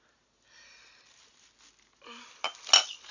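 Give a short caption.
Tissue paper rustling and crinkling as items are pushed into a wicker hamper.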